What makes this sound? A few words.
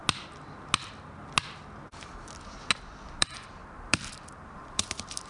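rock hammer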